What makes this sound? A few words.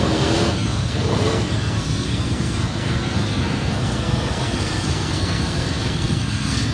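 vehicle engines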